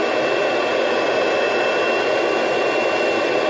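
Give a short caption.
Electric hand mixer beating cake batter as vanilla extract is added.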